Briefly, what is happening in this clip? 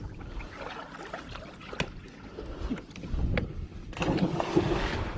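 A Hobie kayak pedal drive handled in its well in a plastic kayak hull and lifted out onto the deck: scattered clunks and knocks.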